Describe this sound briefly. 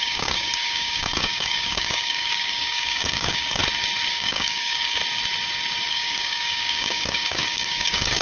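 Sparse clicks, taps and light knocks from hand-assembling a flat-pack particleboard drawer, as its parts and screws are handled and fitted together.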